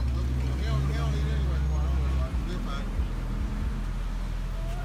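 Street traffic with a low rumble on the phone microphone that breaks up about two and a half seconds in, and indistinct voices talking.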